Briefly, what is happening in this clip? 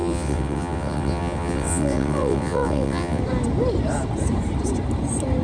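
Steady road and engine noise inside a moving car at highway speed, with indistinct voices talking in the background.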